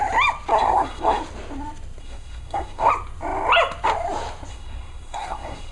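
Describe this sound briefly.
Cavalier King Charles Spaniel puppies barking and yipping at play, with some growling: many short, high calls at irregular intervals.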